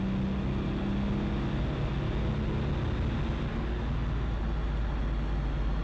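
BMW E46 330d's straight-six turbodiesel running on a chassis dynamometer during a power measurement: a loud, steady rush with a deep rumble underneath. A humming tone fades out about one and a half seconds in.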